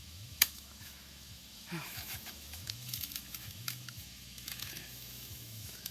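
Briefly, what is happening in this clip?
Machete chopping into the husk of a green coconut: a series of sharp chops at irregular intervals.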